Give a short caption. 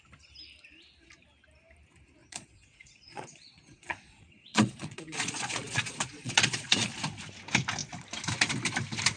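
Water pouring and dripping off a wet fishing net as it is hauled by hand out of a river into a wooden canoe, in three bursts with quieter spells between.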